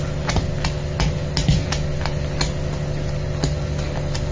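Metal spoon stirring thick fermented idli batter in a bowl, clicking irregularly against the bowl's side, over a steady low hum.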